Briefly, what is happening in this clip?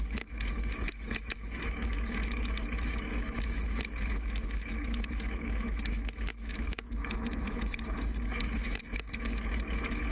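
Mountain bike riding a dirt singletrack, heard through a handlebar-mounted GoPro: a loud, steady low buffeting of wind and vibration on the camera, with frequent knocks and rattles as the bike goes over bumps.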